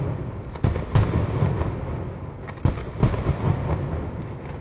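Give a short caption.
Daytime fireworks battery.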